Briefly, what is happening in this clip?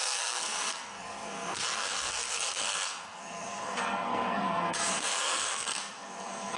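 Electric arc welding on steel.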